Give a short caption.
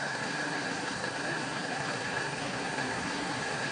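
Milling machine cutting a keyway slot in a steel shaft with an end mill: the spindle and its drive run with a steady whine and hum over the noise of the cut.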